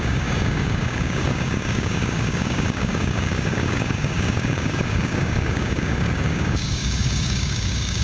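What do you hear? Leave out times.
Stearman biplane's radial engine heard from the open cockpit.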